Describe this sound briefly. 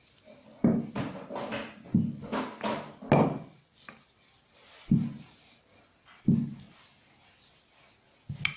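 Wooden rolling pin rolling and knocking on a table as a round of bread dough is rolled out and flipped.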